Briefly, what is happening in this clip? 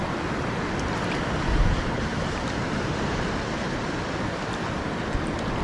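Small waves lapping against a kayak's hull with light wind on the microphone: a steady wash of noise.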